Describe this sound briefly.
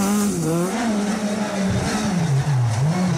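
Rally cars' engines revving hard as they pass one after another, the pitch climbing to high revs and dropping sharply at each gear change or lift, again and again.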